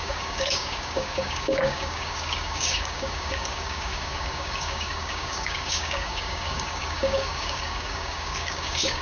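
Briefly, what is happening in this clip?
Bathroom sink tap running steadily, with a dozen or so short sharp splashes and clicks scattered through as soap lather is rinsed off after a shave.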